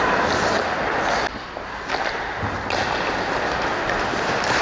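Ice hockey play on the rink: hockey skate blades scraping and carving the ice, with a few sharp clacks.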